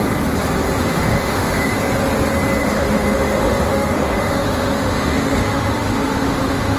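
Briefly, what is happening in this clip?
Combine harvester running steadily at working load while cutting soybeans: an even machine drone with a few faint steady tones.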